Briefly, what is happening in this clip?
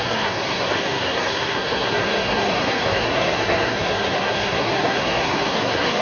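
Freight train of covered hopper cars rolling past: a steady rumble of steel wheels on rail. A faint thin high squeal from the wheels runs under it, with a few sharp clicks.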